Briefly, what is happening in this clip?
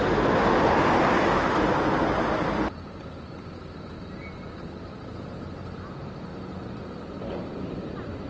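A Gotha T2-62 tramcar running close by, its motor hum and wheel-on-rail noise mixed with steady road traffic noise.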